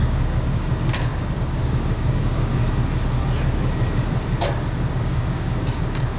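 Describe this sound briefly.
Fire truck's diesel engine running steadily at the fire scene, a loud, constant low rumble, with a couple of brief sharp clicks over it.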